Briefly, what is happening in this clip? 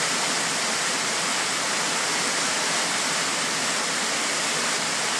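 Waterfall: a steady, loud rush of falling water, mostly hiss with little low rumble.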